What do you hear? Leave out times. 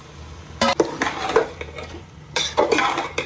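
Marinated chicken sizzling quietly in hot masala in an aluminium pot.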